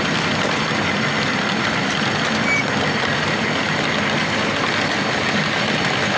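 Model freight train's cars rolling along the track: a steady rolling rumble with faint scattered clicks of wheels on rail.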